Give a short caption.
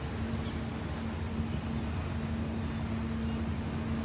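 A cruise boat's engine humming steadily under the rush of its churning wake and wind.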